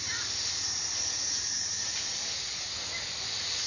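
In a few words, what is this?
insects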